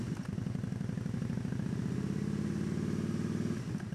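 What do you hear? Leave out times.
Aprilia Futura's V-twin running through BEF slip-on exhaust cans: idling.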